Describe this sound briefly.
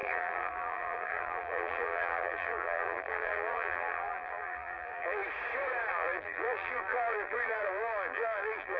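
Another station's transmission coming through the speaker of a Cobra 148 GTL CB radio: a voice with a thin, narrow radio sound that cannot be made out.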